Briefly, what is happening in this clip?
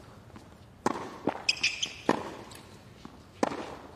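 Tennis rally on a hard court.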